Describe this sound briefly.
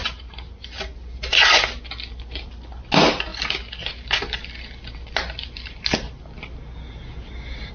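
Paper wrapper torn off a cardboard tube of refrigerated biscuit dough.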